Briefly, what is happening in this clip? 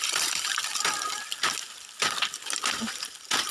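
Irregular sharp crackles and rustles of dry leaves and twigs in forest undergrowth, a dozen or more scattered snaps.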